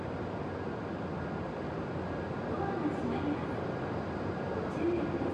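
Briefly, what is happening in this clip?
A shinkansen train standing at the platform with its doors open: a steady hum and rush of its running equipment mixed with station noise, with faint voices now and then.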